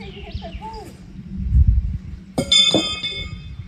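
A thrown horseshoe strikes the metal stake about two and a half seconds in, with a sharp clang and a bright ringing that lasts about a second, followed by a second dull knock.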